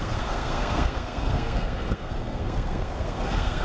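Riding noise on a Kawasaki Versys X300 motorcycle over a rough, broken road, heard from the rider's position. It is a steady, loud low rumble of wind on the microphone, engine and tyres.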